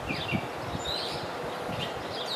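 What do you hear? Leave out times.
Small birds chirping repeatedly, many short high calls overlapping over a steady background hiss.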